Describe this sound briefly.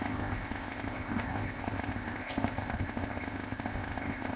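Grey-and-white kitten purring steadily while being stroked, over a steady background hum.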